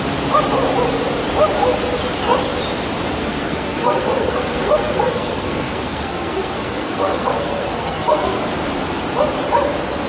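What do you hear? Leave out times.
A dog barking.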